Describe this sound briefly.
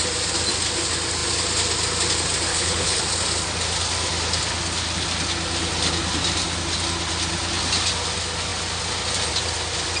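IMT 539 tractor's three-cylinder diesel engine running steadily.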